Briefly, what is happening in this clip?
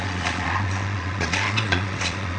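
A metal spoon stirring creamy stew in a cooking pot, scraping and clinking against the pot.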